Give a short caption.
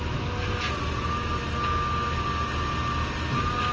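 Truck-mounted concrete boom pump running steadily while pumping concrete, its engine droning with a high whine that comes and goes.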